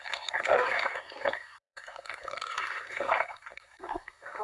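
Underwater bubbling and gurgling of water around the camera housing as a freediver swims up toward the surface, in uneven spurts with a few sharp clicks.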